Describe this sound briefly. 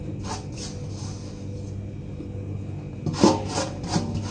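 A hand rubbing and scraping a dry semolina-and-spice coating around a stainless steel bowl.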